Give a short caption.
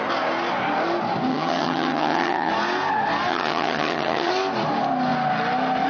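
LS1 V8-swapped Nissan 240SX drifting: the engine revs rise and fall over and over as the driver works the throttle, over tyres screeching and skidding.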